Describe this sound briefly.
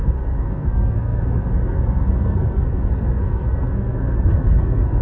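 Steady road and engine noise of a car driving, with the low rumble strongest throughout.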